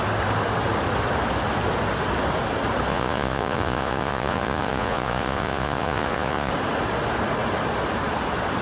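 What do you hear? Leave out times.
Creek water flowing steadily over rocks, an even babble with no breaks.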